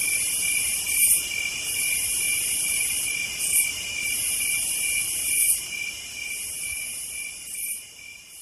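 Chorus of night-singing insects: a continuous high shrill hiss that swells about every two seconds, over a steady, rapidly pulsing trill lower in pitch. It fades out toward the end.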